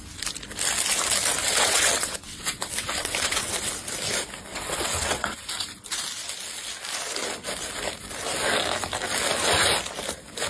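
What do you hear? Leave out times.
Plastic packaging and cellophane bags crinkling as hands handle and arrange small wrapped items in a cardboard mailer box, in irregular crackles and rustles.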